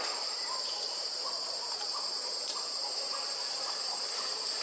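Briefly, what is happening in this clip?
Steady high-pitched insect chorus.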